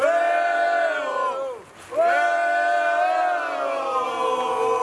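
Football supporters chanting in unison in two long shouted phrases, with a short break about two seconds in; the second phrase ends on a long held note.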